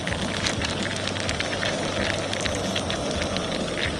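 Diced raw salmon sizzling in hot melted butter in a skillet on a camp stove: a steady, dense crackle of fine pops over a low hum.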